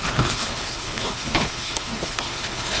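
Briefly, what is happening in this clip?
Handling noise from a handheld camera being moved around.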